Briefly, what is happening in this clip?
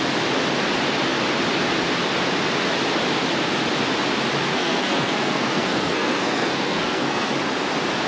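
Steady rushing of surf breaking along a sandy beach, an even hiss with no single wave standing out.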